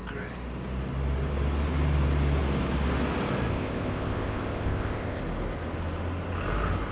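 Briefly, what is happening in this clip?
City street traffic noise.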